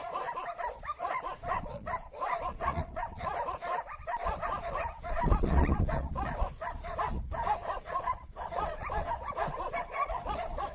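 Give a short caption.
Several dogs barking and yelping over one another without pause, a pack barking at a Himalayan lynx that has come among them.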